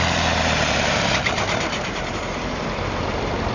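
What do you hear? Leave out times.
Pulling tractor engine running hard.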